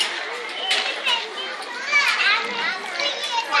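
Many children's voices shouting and chattering over one another, high-pitched, with a few sharp clicks among them.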